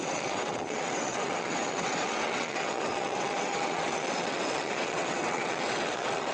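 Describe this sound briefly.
Steady aircraft turbine noise: a loud, even roar with a high, steady whine over it and a fainter mid-pitched tone that comes and goes.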